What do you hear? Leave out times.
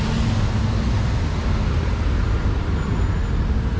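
Heavy city road traffic: a steady, loud rumble of buses and cars.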